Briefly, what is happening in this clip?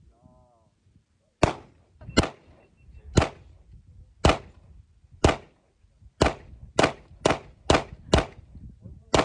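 Handgun shots, a dozen or so in all. One comes first.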